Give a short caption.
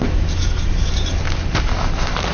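Blocks of dyed gym chalk crushed in the hands: crumbly crunching and crackling.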